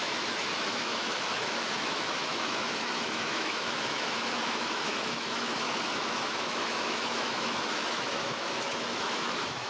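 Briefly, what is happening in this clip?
Steady rushing noise of a Boeing 787-9's jet engines at low taxi power, mixed with rain.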